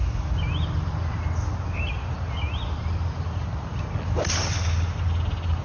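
A 3-hybrid golf club striking a ball off the fairway: one sharp crack about four and a half seconds in. Earlier, a few short bird chirps sound over a steady low wind rumble.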